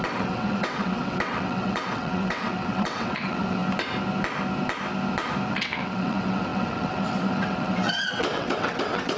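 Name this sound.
forging hammer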